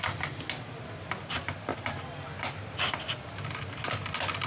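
Screwdriver backing out small screws from the plastic handle of a handheld metal detector: a string of irregular light clicks and taps, some in quick clusters.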